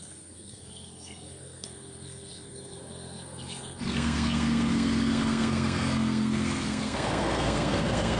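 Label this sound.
rooster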